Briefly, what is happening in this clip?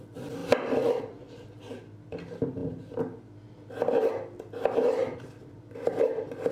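Chef's knife slicing through a raw peeled potato on a wooden cutting board: several drawn cuts with a rasping scrape, and a few sharp knocks as the blade meets the board.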